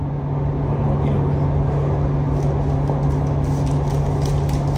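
Steady low mechanical hum with an even rushing noise from the restaurant's equipment, fading in over the first second. Faint light paper rustling of chopsticks being handled in their paper sleeve.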